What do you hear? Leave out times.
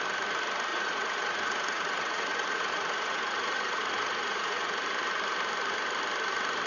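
Film projector running.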